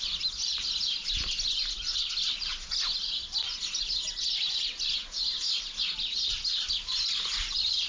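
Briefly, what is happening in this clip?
Many small birds chirping and twittering continuously, a dense chorus of short high calls.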